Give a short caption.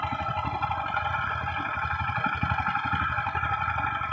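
Engines of two walking tractors (power tillers) running steadily as they work a flooded paddy field, with a rapid, even pulsing beat.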